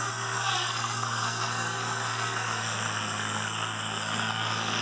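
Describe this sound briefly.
Tigercat 720E wheeled feller buncher running close by, its diesel engine holding a steady, loud drone as the machine moves.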